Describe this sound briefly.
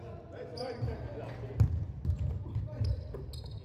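Basketball bouncing and thudding on a hardwood gym floor in repeated sharp knocks, the sound carrying in a large indoor hall, with players' voices calling out over it.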